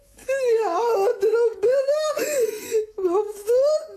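A woman crying aloud: high, strained wailing sobs in about three long phrases, the pitch rising and falling.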